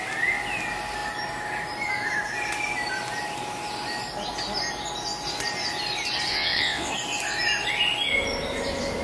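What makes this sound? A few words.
welding arc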